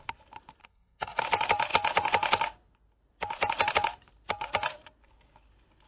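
Airsoft guns firing three rapid full-auto bursts of sharp clicks, the first and longest lasting about a second and a half, the other two shorter.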